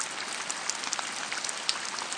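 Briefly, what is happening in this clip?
Heavy rain falling steadily: a dense even hiss with many close individual drops ticking through it.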